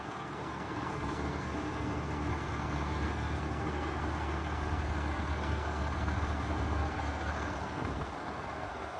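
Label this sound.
combine harvester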